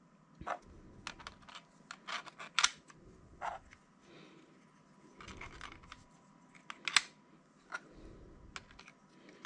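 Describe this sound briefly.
3D-printed PLA plastic parts being handled and fitted together: irregular sharp clicks, taps and short scrapes of hard plastic, with quieter handling noise between.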